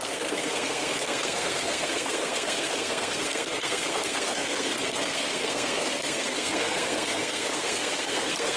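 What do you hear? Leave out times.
Hailstorm: hail and rain falling steadily, a dense clatter of countless small hailstone impacts.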